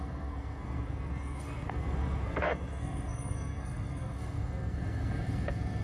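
Fire trucks' diesel engines idling with a steady low rumble, broken by one short sharp noise a little under two and a half seconds in and a faint click near the end.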